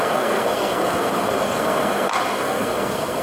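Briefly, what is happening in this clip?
Steady hum of indoor sports-hall ambience between badminton rallies.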